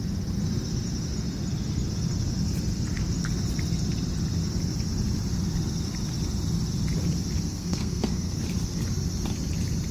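Steady high drone of cicadas, with scattered close clicks of a cat chewing and licking wet food and kibble from a metal bowl.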